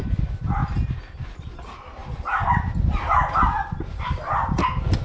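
A dog barking repeatedly, in short bursts about a second apart, over low knocks and rustling from work on the car's interior, with one loud knock near the end.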